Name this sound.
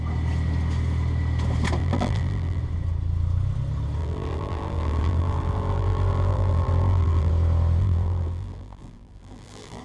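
seat belt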